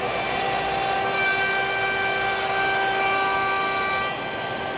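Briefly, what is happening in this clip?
Romaxx WD-1 CNC router cutting grooves in a hardwood board. The router spindle's noise runs over dust-extraction hiss.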